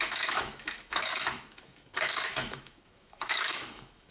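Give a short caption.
Ratchet wrench clicking on its return strokes while driving a 13 mm screw into a wooden board.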